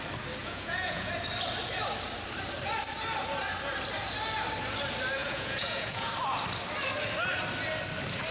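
Indoor basketball game: the ball bouncing on the hardwood floor and sneakers squeaking in short, gliding squeals, with voices of players and onlookers, all echoing in a large gym hall.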